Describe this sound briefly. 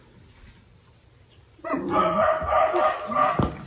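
A 4½-week-old puppy barking and yelping in three drawn-out bouts.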